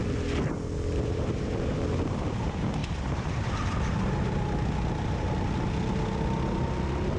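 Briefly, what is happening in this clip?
Onboard sound of a Sodi RT8 rental go-kart's engine running at racing speed, its pitch rising and falling gently as the kart accelerates and slows through the corners.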